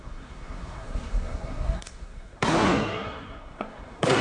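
Fireworks going off: two loud bangs about a second and a half apart, the first about two and a half seconds in, each followed by a long echoing tail.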